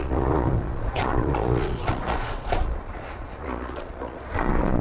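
Simit dough ring dipped in a bowl of water, then pressed and rolled in a bowl of sesame seeds: soft splashing and a gritty rustle of seeds. A few sharp knocks against the bowls, the loudest near the end.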